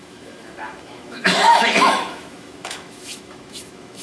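A person coughs, a loud double cough about halfway through. A few faint, sharp clicks follow near the end.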